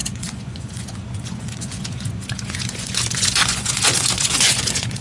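Foil wrappers of Upper Deck Marvel Platinum trading-card packs crinkling as they are handled and torn open, the crackling picking up about halfway through.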